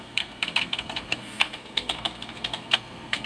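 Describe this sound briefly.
Typing on a computer keyboard.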